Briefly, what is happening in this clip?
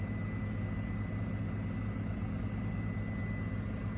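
Helicopter engine and rotor droning steadily, heard from inside the cabin, with a thin high whine over the low drone.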